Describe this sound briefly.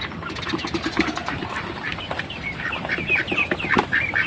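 A flock of domestic ducks calling.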